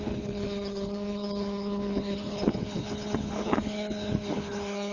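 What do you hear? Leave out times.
Compact tractor's diesel engine running at a steady speed as it pulls an implement over dirt, with light rattles and wind on the microphone.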